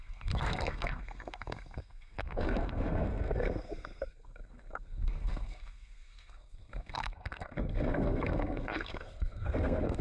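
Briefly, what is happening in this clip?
A scuba diver's breathing heard underwater.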